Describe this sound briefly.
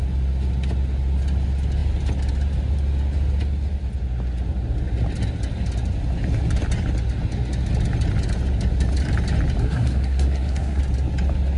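Engine and road noise heard from inside the cab of a truck driving on a snow-covered road, a steady low drone.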